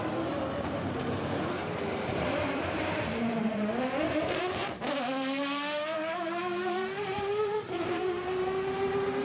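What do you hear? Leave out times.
Racing cars at full throttle on a circuit, passing one after another. The engines climb in pitch through each gear, drop back at the shifts, and fall away as the cars go by.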